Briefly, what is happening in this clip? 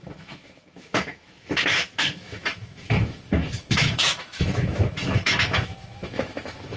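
Handling noise at the head of an ambulance stretcher.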